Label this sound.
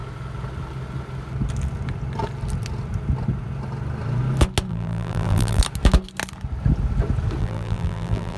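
plastic crushing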